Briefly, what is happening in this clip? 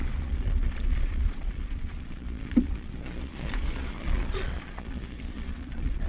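Wind rumble and rattle on a handlebar-mounted GoPro Hero 8 as a mountain bike runs down a rough trail.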